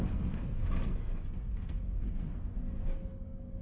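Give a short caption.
Alexander Dennis Enviro400 double-decker bus heard from inside while running: a steady low engine and road drone with a thin steady tone that drifts slightly in pitch, and frequent rattles and knocks from the bus's fittings.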